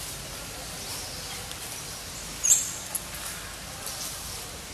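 Outdoor background hiss with one short, sharp, high-pitched chirp about two and a half seconds in, one of a series that comes roughly every three seconds.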